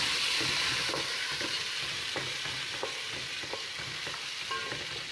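Mutton and ginger-garlic paste sizzling in hot oil in a metal pot while being stir-fried, with short scrapes and clicks of the stirring spoon against the pot.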